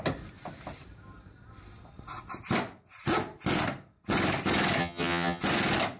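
Hand ratchet on a socket extension, worked in quick back-and-forth strokes, each a short loud rasp of ratchet clicks, about two a second, driving in a K-member brace bolt. It follows a few light metal clicks from handling the wrench.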